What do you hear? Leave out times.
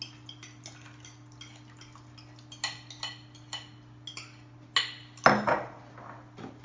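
A spoon and glass bowls clinking, knocking and scraping at irregular intervals as sauce is stirred and spooned from one glass bowl into another.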